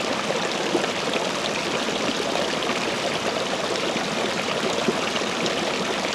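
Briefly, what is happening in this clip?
Running water, a steady rushing sound like a stream.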